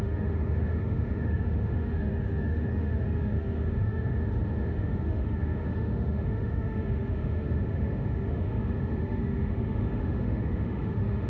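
Steady cabin noise inside an Airbus A320 in flight: a loud low rumble of airflow and its IAE V2500 turbofan engines, with steady humming tones running through it.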